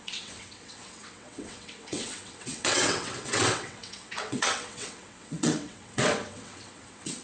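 Metal kitchenware clattering: a steel tray and cooking utensils knocked and set down in a series of sharp clanks, the loudest a little after the middle and near the end.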